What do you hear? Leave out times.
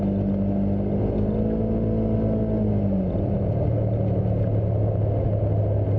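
Polaris Ranger Northstar XP 1000 UTV's twin-cylinder engine running under way, heard from inside its closed cab.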